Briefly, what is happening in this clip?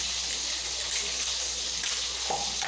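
A steady hiss with a few sharp knocks.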